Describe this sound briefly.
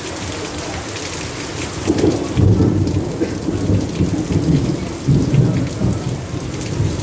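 Heavy rain falling steadily.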